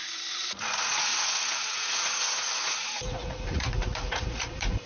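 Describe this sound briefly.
Table saw blade cutting finger-joint slots in a wooden board, heard as a steady high-pitched hiss. The hiss breaks off and returns several times.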